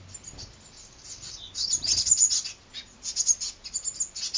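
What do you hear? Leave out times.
Fledgling great tits begging for food: rapid, high-pitched chirping in repeated bursts.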